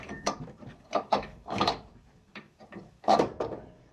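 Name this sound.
shock absorber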